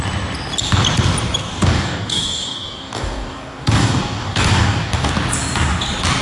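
A basketball being dribbled on a hardwood gym floor: a string of sharp bounces at uneven spacing, with short high squeaks between them.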